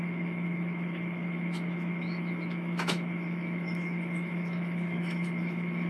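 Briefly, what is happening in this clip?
Steady electrical hum at one low pitch.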